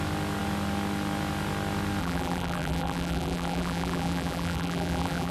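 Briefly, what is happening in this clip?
Steady mechanical hum with several held tones over a hiss.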